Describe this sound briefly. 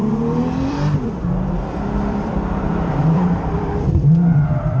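Turbocharged RB25DET inline-six in a Nissan S14 240SX revving up and down over and over through drifts, heard from inside the cabin, with tire squeal coming and going.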